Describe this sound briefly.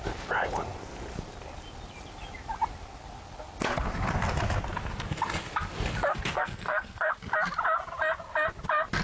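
Wild turkey toms gobbling.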